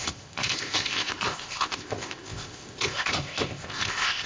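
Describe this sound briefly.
Black cardstock pieces being handled and folded by hand on a craft mat: irregular light clicks and taps of card and long fingernails against the mat, with occasional soft scraping of the card.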